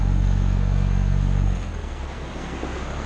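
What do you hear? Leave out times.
Tour boat's engine running with a steady low drone over the rush of water along the hull.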